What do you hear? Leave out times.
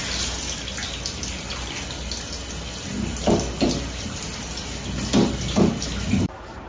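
Handheld shower head spraying water onto a Shiba Inu's coat in a shower stall: a continuous hiss of spray.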